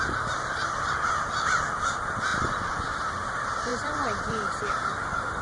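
A large flock of crows cawing together in flight, a dense, continuous chorus of overlapping calls.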